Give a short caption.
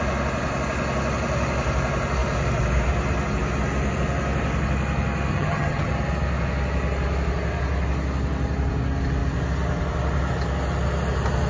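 Cat 320E L crawler excavator's diesel engine running steadily with an even, low engine note.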